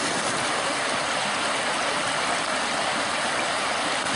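Steady rushing background noise, even and unchanging, with a faint click about four seconds in.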